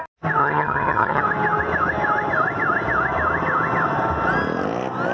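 A brief dropout, then a fast warbling siren-like tone that rises and falls about three times a second for about three and a half seconds. Underneath it, plastic party horns (baja) blow steady held notes in a noisy street crowd.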